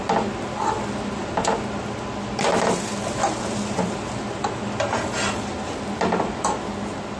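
Slotted metal spatula and fork clicking and scraping against a griddle pan while pancakes are turned over: a scatter of light clicks, with one louder clatter about two and a half seconds in.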